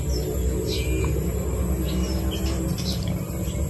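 Steady low background rumble with a high, constant insect drone, and a few short, faint chirps or crinkles scattered through it.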